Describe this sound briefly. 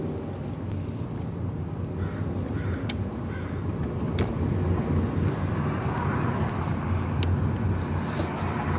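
Car driving through city traffic, heard from inside the cabin.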